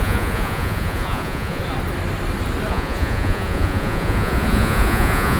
Yonghe District, New Taipei City - SoundWalk